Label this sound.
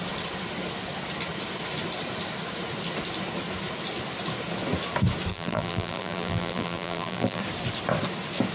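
water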